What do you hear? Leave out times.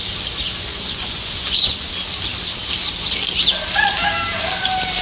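Chickens in a barnyard.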